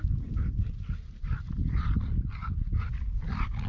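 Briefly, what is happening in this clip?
Two dogs growling in rough play as they tug at one object between them: an irregular, pulsing low growl throughout.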